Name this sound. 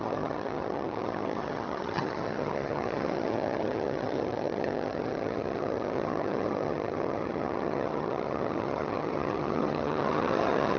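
ocean surf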